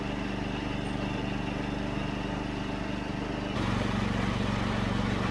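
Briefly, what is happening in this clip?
Toro Wheel Horse 520H garden tractor's Onan P220 twin-cylinder engine running steadily while the tractor drives and mows.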